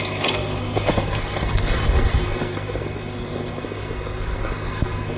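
A steady low hum from a small motor, with scattered light clicks and knocks over it.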